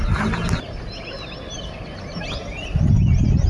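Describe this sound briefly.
Many small birds chirping in open forest, with short high calls throughout.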